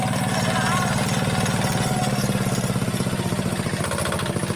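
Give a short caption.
Single-cylinder diesel engine of a Kubota two-wheel hand tractor (kuliglig) running steadily with a fast, even chugging beat as it pulls across tilled soil.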